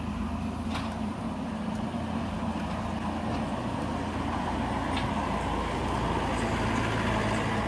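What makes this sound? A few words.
excavator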